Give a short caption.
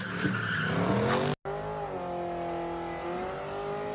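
Car burnout: the engine is revved hard, rising and falling in pitch, with the tyres squealing against the pavement.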